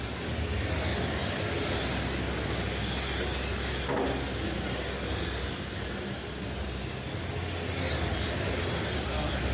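Electric 1/10-scale RC touring cars lapping a carpet track in a large hall: a faint high motor whine rising and falling as the cars pass, over a steady hum. A brief sharp sound about halfway through.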